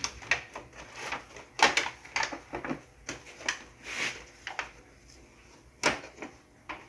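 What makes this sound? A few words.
foil lid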